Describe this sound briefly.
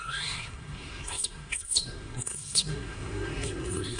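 Baby macaque screaming in many short, shrill cries, with a few rising-and-falling squealing calls in between.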